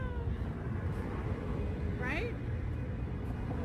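Two short, high, meow-like vocal calls, over a steady low rumble. The first falls in pitch right at the start; the second rises and falls about two seconds in.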